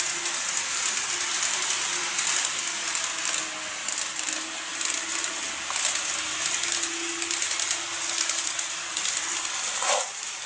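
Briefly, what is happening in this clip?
KATO N-gauge model electric train running on the layout's track: a steady whirring of the small motor and wheels on the rails.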